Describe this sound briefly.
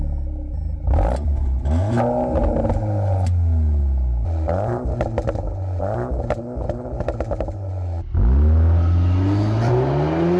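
Cupra Ateca 2.0 TSI turbocharged four-cylinder revved through its exhaust.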